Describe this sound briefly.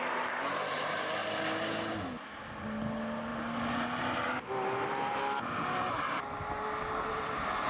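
Porsche Boxster S 3.4-litre flat-six engine and exhaust revving and accelerating hard, its pitch climbing through each gear and dropping back at the shifts. The sound is broken several times by sudden cuts.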